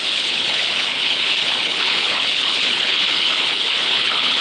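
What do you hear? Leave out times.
Several ground fountain fireworks (flower pots) burning at once, giving a steady spraying hiss with fine crackling from the sparks.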